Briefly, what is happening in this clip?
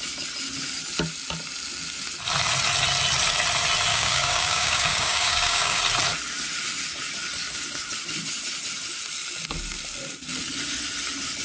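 Fatty smoked pork and onions sizzling as they fry in a pressure cooker pot, a steady sizzle that changes level abruptly a few times.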